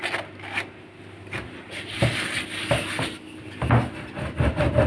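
Wooden rolling pin rolled back and forth over a dough sheet on an aluminium pelmeni mould: a rubbing sound, then a run of dull knocks in the second half as the pin presses the dough onto the mould's edges to cut the dumplings.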